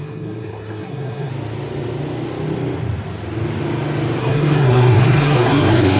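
Cat purring close to the microphone while kittens nurse: a continuous low, pulsing rumble that grows louder about four and a half seconds in.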